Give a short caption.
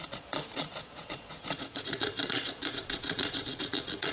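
Wooden toothpick scraping and picking dirt and oxide crust from the surface of old coins: a dense, irregular run of fine scratchy clicks.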